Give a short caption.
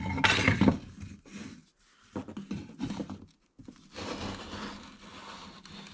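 Wooden boards being handled and set down on a wooden workbench: irregular scrapes and knocks of wood on wood.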